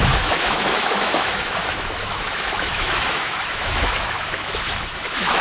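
Wind buffeting the microphone in gusts over a steady rush of small waves lapping at a sandy river shore.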